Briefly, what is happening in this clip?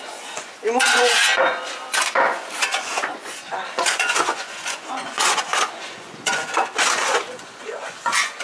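Irregular clinks, scrapes and knocks of masonry work: shovels scraping sand in a wheelbarrow and stones being handled and set down.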